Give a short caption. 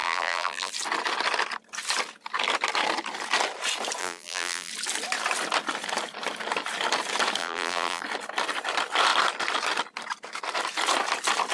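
Water splashing and sloshing as plastic toy dump trucks are rubbed and moved through shallow water, with scrapes and knocks of the hollow plastic bodies.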